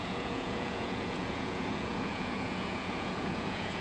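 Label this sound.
truck engine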